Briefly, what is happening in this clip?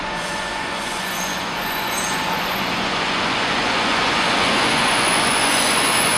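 Container freight train behind an MZ diesel-electric locomotive running past slowly as it pulls in to stop.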